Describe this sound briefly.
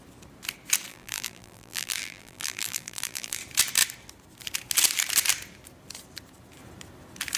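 Plastic pieces of a ShengShou LingLong mini 3x3 speed cube clicking and clacking as its layers are turned fast during a solve, in bursts of rapid turns broken by short pauses. The cube is unlubed and untensioned, straight out of the box.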